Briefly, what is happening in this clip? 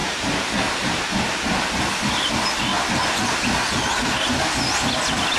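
Narrow-gauge steam locomotive working uphill out of sight.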